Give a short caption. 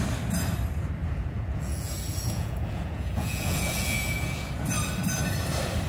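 Freight train of enclosed autorack cars rolling past: a steady low rumble of steel wheels on rail, with short high wheel squeals now and then.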